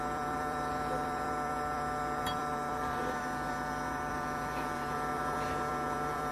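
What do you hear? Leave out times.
8018LCD hot air gun's fan motor running with a steady hum as it blows hot air.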